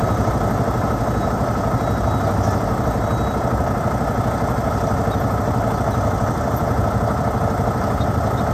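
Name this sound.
truck engine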